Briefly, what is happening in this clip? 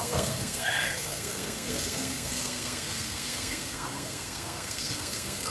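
Beef, king scallops and bean sprouts sizzling steadily on a hot tabletop griddle while chopsticks turn the meat.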